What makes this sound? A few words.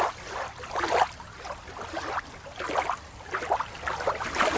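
water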